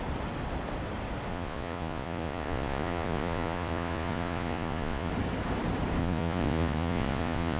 Sound of the waves, wind, Wave impact produces rolling stones
Zoom H2n MS+XY